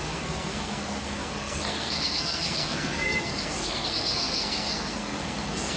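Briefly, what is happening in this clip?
Outdoor wildlife ambience.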